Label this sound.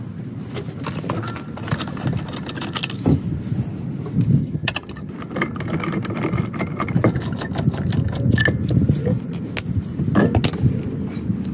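lug nuts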